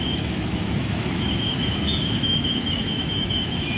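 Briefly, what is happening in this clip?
Road traffic of cars and motorcycles driving over a level crossing: a steady engine and tyre rumble.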